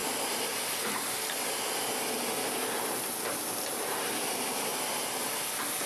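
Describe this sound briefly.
Landis surface grinder's abrasive wheel grinding the angled face of a tapered gib set up on a sine plate.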